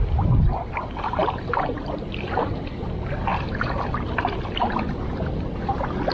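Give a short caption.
Small waves lapping and trickling against shoreline rocks, with scattered light clicks and knocks from handling a spinning rod and reel.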